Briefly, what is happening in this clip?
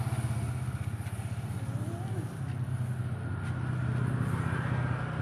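A motor vehicle engine running close by.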